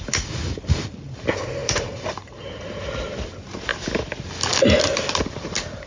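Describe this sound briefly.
Hands turning and handling a plastic cylinder puzzle box: scattered light plastic clicks and knocks.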